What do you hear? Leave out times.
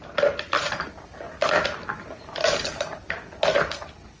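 Plastic balls rolling and clattering around the tracks of a three-tier cat track-ball tower as kittens bat them, in irregular bursts of rattling with sharp clicks, separated by short quiet gaps.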